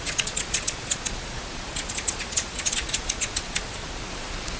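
Typing on a computer keyboard: quick runs of key clicks with a short pause a little over a second in, thinning out near the end.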